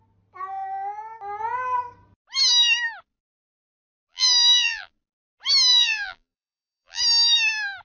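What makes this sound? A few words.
cat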